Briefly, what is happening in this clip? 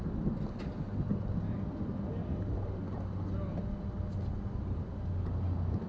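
Steady low hum of an idling vehicle engine under constant outdoor background noise.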